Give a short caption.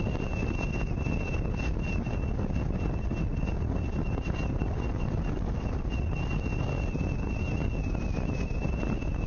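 Steady wind rush and road noise on a camera mounted on the roof of a moving car, with a thin, slightly wavering whistle running through it.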